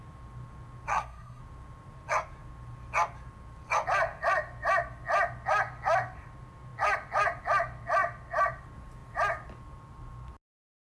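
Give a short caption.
A dog barking.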